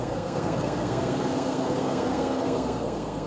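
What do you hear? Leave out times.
Mahindra 595 tractor's diesel engine revving up and down in repeated surges under heavy load while the tractor works through deep paddy-field mud.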